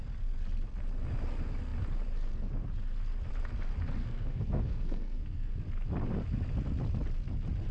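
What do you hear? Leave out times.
Riding a mountain bike down a trail: wind buffets the microphone in a steady low rumble, with knocks and rattles from the bike over rough ground.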